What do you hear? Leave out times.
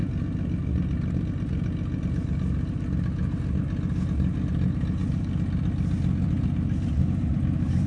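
1965 Ford Falcon's six-cylinder engine idling steadily.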